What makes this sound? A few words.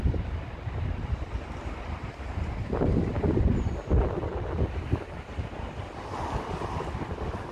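wind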